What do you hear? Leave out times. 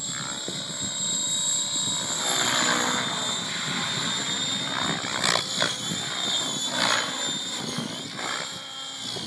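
Electric T-Rex 700 RC helicopter in flight. Its rotor blades buzz and its motor and gears whine at a near-steady high pitch, with the head speed held by the governor at about 1850 rpm.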